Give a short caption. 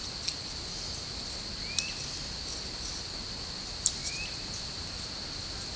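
Swamp ambience: a steady high-pitched insect trill.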